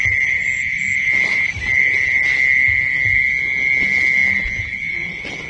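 Cricket trilling in one steady, high, unbroken note, with a brief break about one and a half seconds in.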